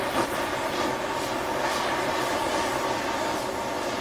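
Oxy-acetylene cutting torch flame hissing steadily as it heats a steel plate to get the cutting reaction going.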